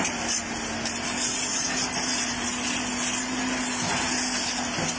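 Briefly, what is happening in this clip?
Heavy diesel engines of an excavator and a truck running under load in a steady drone as the excavator shoves the truck up a rubble slope.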